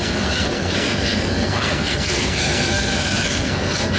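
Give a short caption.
The LEGO NXT line-following robot's drive motors and gears whirring as it drives. The whir cuts in and out irregularly as it steers along the line.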